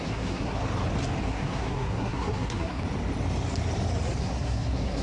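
City bus idling at the kerb, a steady low hum and rumble, with faint traffic noise around it.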